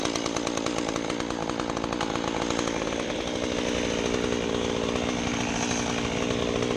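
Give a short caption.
A small engine running steadily.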